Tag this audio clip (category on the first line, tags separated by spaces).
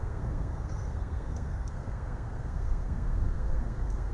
Soundscapes > Nature
alice-holt-forest meadow natural-soundscape phenological-recording raspberry-pi